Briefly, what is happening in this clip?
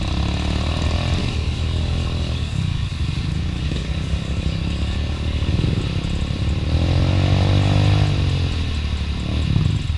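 ATV engine revving up and down again and again as it churns slowly through a deep mud hole.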